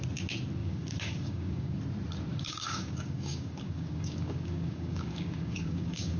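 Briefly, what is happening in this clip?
Close-miked eating of crab: chewing and crunching, with several sharp cracks of crab shell being broken, over a steady low hum.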